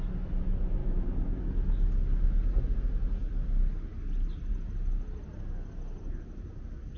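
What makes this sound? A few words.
wind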